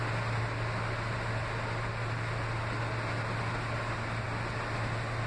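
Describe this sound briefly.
Interior noise of an R160B subway car in motion: a steady rumble and hiss of the running train with a constant low hum underneath.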